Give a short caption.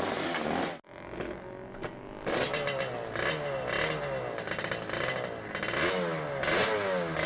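Racing motorcycle engines revved on paddock stands, in three cut-together takes. First a Norton racer revs hard.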